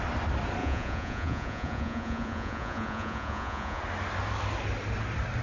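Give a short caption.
Historic 1913 MAN tramcar passing on the rails.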